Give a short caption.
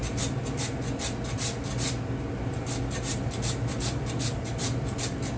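Cucumber being julienned on a handheld wooden julienne slicer.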